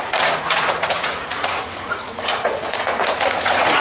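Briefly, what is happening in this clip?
A group of dogs playing rough-and-tumble on a rubber floor: paws and claws scrabbling and clicking as they run and wrestle.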